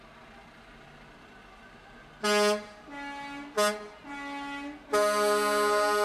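Multi-note air horn sounding, starting about two seconds in: a short loud blast and a softer held note, then the same again, then a long loud blast of about two seconds.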